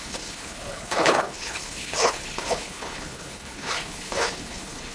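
Metal spoon stirring and scraping chopped boiled egg and onion-tomato masala around a metal kadai, a scrape about once a second, over a steady sizzle of frying.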